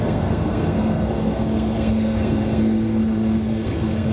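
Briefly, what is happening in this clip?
Freight train with KCS SD70ACe and ES44AC diesel locomotives approaching and passing.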